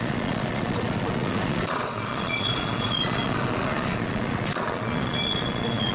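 Two short, sharp clicks about three seconds apart over a steady background hiss.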